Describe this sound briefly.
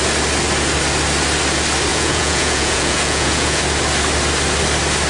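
River cruise boat under way: a steady, loud rushing noise with a low hum beneath it.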